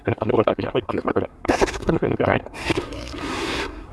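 Knocks and scraping as a wooden board is handled against a metal bench bracket, with one sharp knock about two seconds in. About three seconds in, a corded electric drill runs steadily for about a second, driving a screw through the bracket into the board.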